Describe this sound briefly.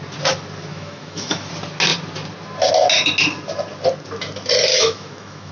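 Metal kitchen utensils clinking and clattering: a few single clicks.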